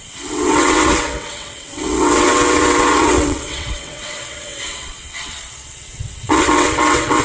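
Steam locomotive whistle blowing three blasts, a chord of several tones: a short one, a longer one right after, then a third after a pause of about three seconds, over the low rumble of the approaching train.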